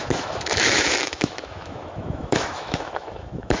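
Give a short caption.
Roman candles firing shot after shot.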